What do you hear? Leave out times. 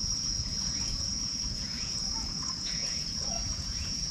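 A steady high-pitched insect drone.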